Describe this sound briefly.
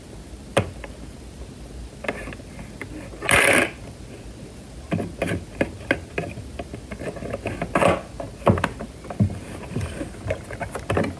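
Plastic Lego bricks clicking, knocking and rattling as the parts of a brick-built candy machine are handled, slid and pressed together. There are several louder sharp clacks.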